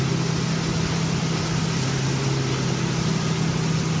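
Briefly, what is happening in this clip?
Tow boat's engine running steadily at towing speed, its pitch wavering slightly up and down, over a steady rush of noise.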